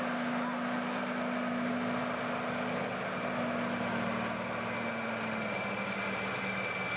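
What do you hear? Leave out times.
Brush fire truck's engine running steadily while it sprays water onto the ground, with a steady hiss over the engine note.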